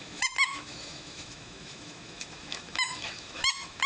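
A squeaky toy chewed by a Siberian husky puppy: short, sharp squeaks, each at the same pitch. A pair comes about half a second in, then three more in the last second and a half.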